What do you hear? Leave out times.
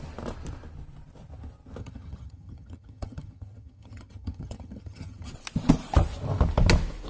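Irregular small clicks, taps and scrapes as a thin tool and fingers work at the plastic clip of a car door speaker's wiring connector to release it.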